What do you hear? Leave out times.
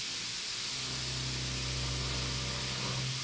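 Doosan DNM5700L CNC vertical mill roughing pockets in titanium with a Harvey end mill, ramping in.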